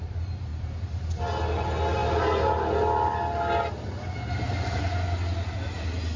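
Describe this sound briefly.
CSX freight train passing a grade crossing at speed.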